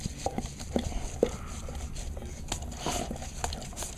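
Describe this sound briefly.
A dog licking a Frosty frozen dessert out of a paper cup: many irregular licking clicks and smacks as tongue and muzzle work against the cup.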